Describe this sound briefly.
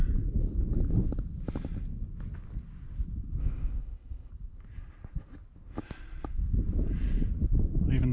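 A hiker walking on a mountain trail: uneven footsteps and breathing over a steady rumble of wind on the microphone.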